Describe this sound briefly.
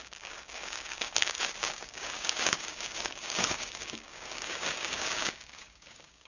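Thin clear plastic bag around a new towel crinkling and rustling as it is handled and opened.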